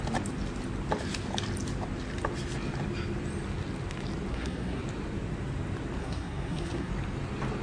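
Fried chicken pieces being dipped by hand into a plastic tub of thick Samyang sauce and set down on the board: scattered small clicks and taps over a steady low hum.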